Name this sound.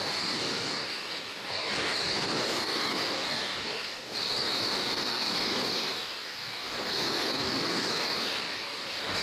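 sea waves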